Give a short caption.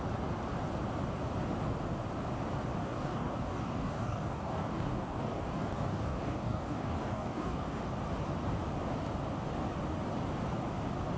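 Devi's Fall, a waterfall plunging into a narrow rock gorge: a steady, unbroken rush of falling water, heaviest in the low range.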